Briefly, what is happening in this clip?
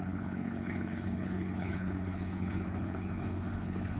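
Yanmar 825 hp marine diesel engine of a river ferry running with a deep, steady roar.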